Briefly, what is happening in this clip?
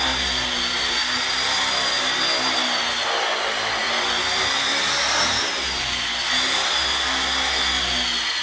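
Align T-Rex 450 Pro electric RC helicopter in flight: a continuous high whine from the motor and gears over the buzz of the rotor blades.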